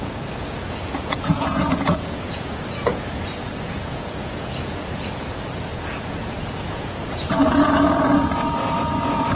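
Lens zoom motor of a Nikon Coolpix P900 whirring, picked up by the camera's own microphone: a short burst about one and a half seconds in, then running steadily from near the end as the lens zooms back out toward wide angle.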